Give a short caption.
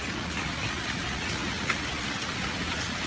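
Steady rain falling on tree leaves, with scattered sharper ticks of single drops landing close by.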